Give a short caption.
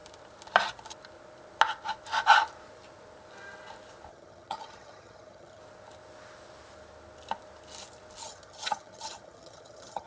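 Kitchen knife cutting carrot and ham on a cutting board.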